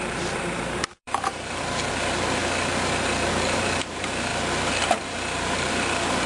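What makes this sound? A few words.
machine hum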